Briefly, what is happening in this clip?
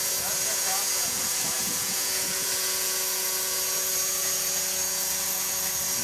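Align T-Rex 500 electric RC helicopter hovering, its motor and rotors giving a steady, multi-toned whine.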